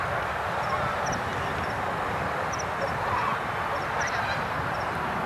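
Steady, even rush of a distant widebody freighter's jet engines at taxi power, with faint high double chirps from small birds repeating every second or so.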